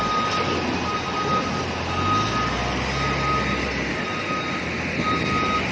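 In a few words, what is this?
reversing alarm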